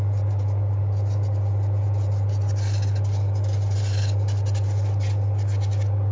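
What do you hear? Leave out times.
Bristle paintbrush scratching and dabbing across plywood as wood dye is brushed onto the edges, over a steady low hum.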